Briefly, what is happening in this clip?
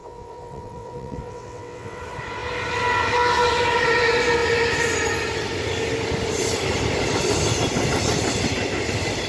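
A freight train of silo wagons behind an electric locomotive rushes past at close range.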